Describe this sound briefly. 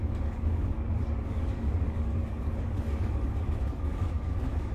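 Dennis Trident double-decker bus with its Cummins ISCe engine, heard from inside the lower deck while under way. There is a steady deep rumble, with a whine from the axles that drifts slowly in pitch with road speed.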